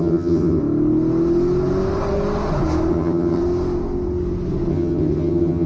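Chevrolet Camaro's LT1 V8 heard from inside the cabin under hard acceleration. Its pitch drops about half a second in as it shifts up, then climbs again and holds fairly steady.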